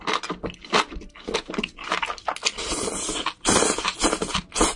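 Close-miked eating: irregular crunching, biting and chewing of food, many short crackly strokes in quick succession.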